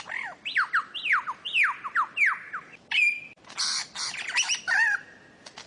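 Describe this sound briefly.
Birds-of-paradise calling over and over: runs of quick downward-slurred notes mixed with noisier, rasping call bursts.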